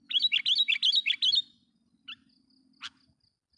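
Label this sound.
bulbul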